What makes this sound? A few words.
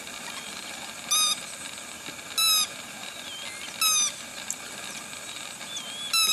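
duck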